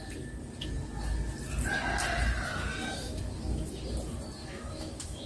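A rooster crowing faintly once, about two seconds in, with a few light clicks of spoons on plates.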